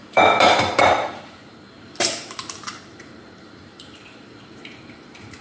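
A raw egg knocked against the rim of a ceramic mixing bowl to crack it: a couple of sharp knocks within the first second, another near the middle, then faint crackles as the shell is pulled apart.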